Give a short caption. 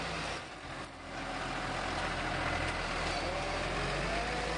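Diesel engines of a John Deere and a New Holland tractor pulling reversible ploughs through stubble. The engine note is steady but shifts in pitch several times as the load and the distance change, over the rush of wind on the microphone.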